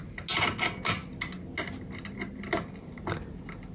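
Scattered small clicks and ticks of a screwdriver turning the screws of a switching power supply's terminal block, with crimped wire terminals knocking against it.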